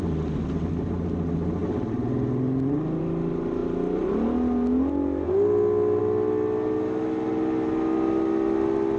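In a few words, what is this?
outboard motor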